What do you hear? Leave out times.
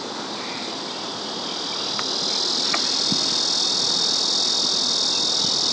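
Insect chorus.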